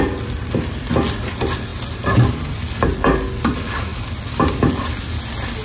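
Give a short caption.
Scrambled eggs with cheese sizzling in a frying pan while a spatula stirs and scrapes them, with repeated short clicks and scrapes against the pan.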